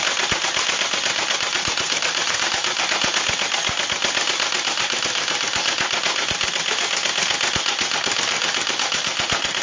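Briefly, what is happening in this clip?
Homemade airsoft turret built around an electric G36 gearbox, firing 6 mm BBs on full auto.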